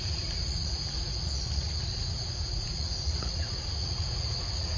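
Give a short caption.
Steady, high-pitched drone of insects calling in the forest, over a low rumble. Faint short whistled calls come now and then.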